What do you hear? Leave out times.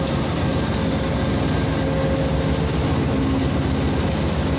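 VIA Rail F40PH and P42DC diesel locomotives running at close range.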